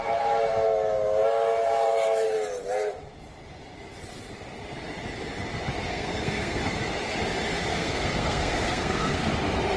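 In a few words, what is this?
steam train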